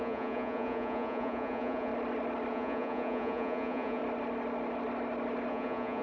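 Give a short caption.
Papp noble-gas engine running at a steady speed: a constant, loud pitched hum that does not rise or fall.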